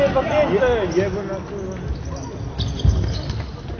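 A futsal ball being kicked and bouncing on a sports hall floor, with a thump about three seconds in, all echoing in the large hall. Players' voices call out in the first second or so.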